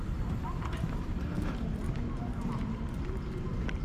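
Footsteps on pavement, with faint voices of passers-by and a steady urban hum.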